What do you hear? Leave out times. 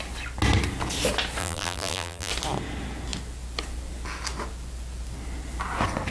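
Plastic Lego pieces clicking and rattling as tyres and wheels are pushed onto a small model truck: scattered sharp clicks, a few close together.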